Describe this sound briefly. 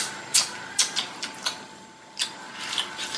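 Person biting and chewing a frozen ice pop: a string of short, sharp crunches and mouth clicks at irregular intervals, with a faint steady hum underneath.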